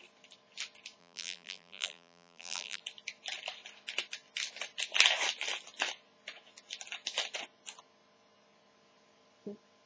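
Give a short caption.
Trading card pack wrapper crinkling and crackling as it is picked and torn open by hand, among scattered small clicks and rustles of cards being handled.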